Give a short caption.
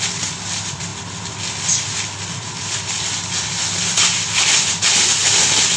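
Thin plastic bag crinkling and rustling irregularly as hands handle black chicken inside it, over a steady low hum.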